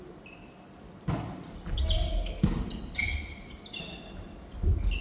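A volleyball being struck by players during passing practice: four sharp hits a second or more apart, echoing in a large gymnasium, with short high squeaks in between.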